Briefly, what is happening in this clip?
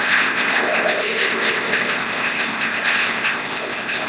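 Steady, loud hubbub of a crowd of people talking.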